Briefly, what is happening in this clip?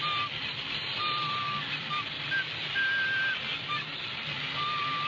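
A flute playing a slow, plaintive tune of pure notes, some held and some short, moving mostly between a higher and a lower pitch, over the steady hiss and low hum of an old film soundtrack.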